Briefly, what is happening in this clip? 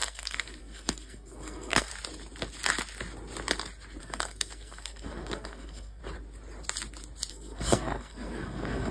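Pasted gym chalk blocks crunching and crumbling in the hands.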